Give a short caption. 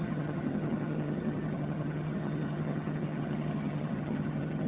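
Boeing CH-47D Chinook tandem-rotor helicopter running on the ground, its two rotors turning with a fast, steady blade beat over the whine of its turbine engines as it taxis.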